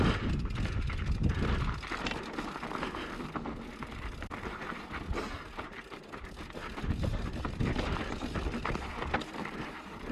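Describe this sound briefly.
Mountain bike riding down a rough, rocky trail: tyres crunching over loose stones and the bike rattling and clattering without a break, with wind buffeting the microphone.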